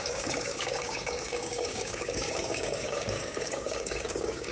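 Hot water pouring in a steady stream out of a tipped glass jar packed with cucumbers into a saucepan: the scalding water is being drained off the cucumbers.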